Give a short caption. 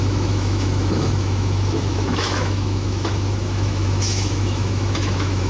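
JCB 3DX backhoe loader's diesel engine running steadily while its backhoe bucket digs through broken stone and concrete rubble.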